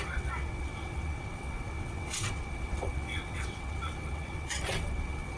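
Electrical tape being pulled off the roll and wrapped: a few short rasping pulls, one about halfway through and two close together near the end, over a low steady room hum.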